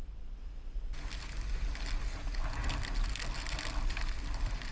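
A fish netted from the water beside an aluminium boat: splashing with irregular knocks and rattles, starting suddenly about a second in, over a steady low rumble.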